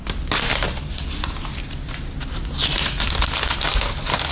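Folded paper leaflets rustling and crinkling as they are handled and unfolded, with a thick run of sharp paper crackles from about two and a half seconds in.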